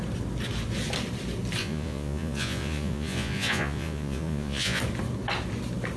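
Pages of a hardcover picture book being turned by hand: several brief paper rustles and flicks over a faint steady room hum.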